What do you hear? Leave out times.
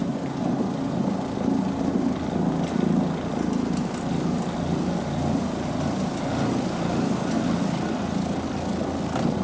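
Single-disc rotary floor machine running steadily, its motor humming as it spins a cleaning pad across carpet for very low moisture cleaning.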